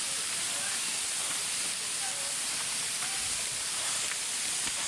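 Creek water running, a steady hiss with no breaks.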